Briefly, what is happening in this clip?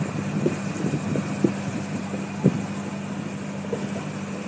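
A boat's engine running steadily with a constant drone over wind and water hiss, with a few light knocks along the way.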